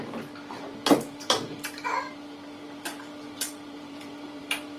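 Scattered light knocks and clicks, about six over a few seconds, as a baby taps and bangs a wooden-handled bath brush and plastic toys against a plastic baby bath. A steady low hum runs underneath.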